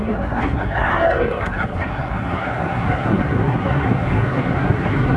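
Engine and tyre rumble of a vehicle heard from inside its cabin while driving along an unpaved road, a steady low hum.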